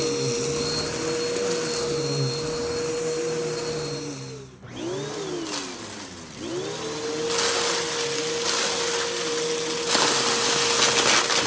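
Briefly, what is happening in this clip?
Bissell upright vacuum cleaner running on carpet with its brushroll spinning against the pile, a steady motor whine with a thin high overtone.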